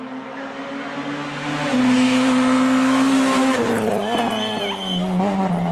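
Rally hatchback approaching under full throttle, its engine note stepping up and getting louder about one and a half seconds in. It then drops and wavers as the car slides past through the bend, with the tyres squealing briefly.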